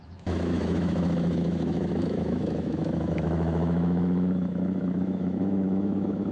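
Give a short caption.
Vintage cars driving past one after another, their engines running under load with the engine note rising and falling as they accelerate away.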